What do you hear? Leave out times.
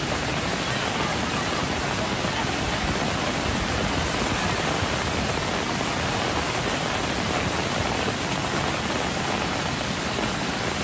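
Steady rushing noise of a muddy flash-flood torrent running down a street.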